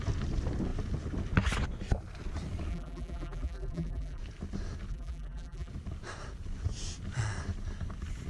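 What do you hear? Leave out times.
Wind rushing over an action camera's microphone, mixed with tyres rolling on dirt, as a full-suspension mountain bike descends singletrack.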